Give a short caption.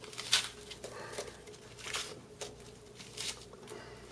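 Hands breaking up food over a crock pot filled with rice and water. There are scattered soft crunches and small splashes as pieces drop into the liquid, over a faint steady hum.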